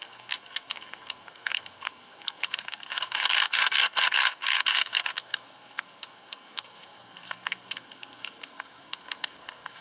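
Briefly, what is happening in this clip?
Plastic pieces of a Square 2 twisty puzzle clicking and clattering as they are pressed and handled. There are scattered single clicks.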